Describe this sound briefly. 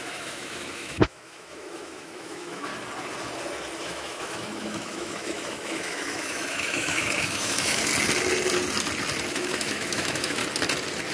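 Model train running on metal track: a steady whir of the small electric motor with the rattle of wheels on the rails, swelling louder and fading as the train comes and goes.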